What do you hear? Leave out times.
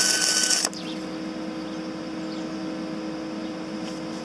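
Wire-feed (MIG) welder running three welds on car-body sheet metal: three bursts of arc crackle.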